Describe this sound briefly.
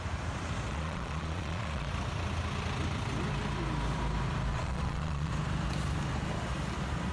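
Motor scooter riding along a city street: a steady low engine and road rumble, with the sound of surrounding traffic.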